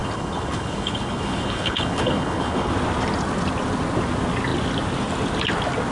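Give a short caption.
Water trickling and lapping along the hull of a wooden cedar strip canoe being paddled.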